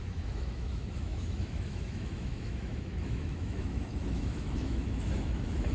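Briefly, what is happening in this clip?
Freight train cars (tank cars, a gondola and covered hoppers) rolling past on the near track.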